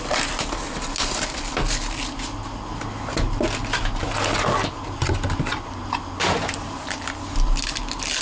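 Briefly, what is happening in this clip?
2021 Panini Contenders Baseball hobby box opened by hand and its card packs torn open: faint, intermittent crinkling and tearing of the pack wrappers.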